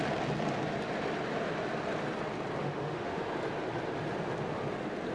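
Heavy downpour of rain on a car's roof and windshield, heard from inside the car as a steady, dense hiss.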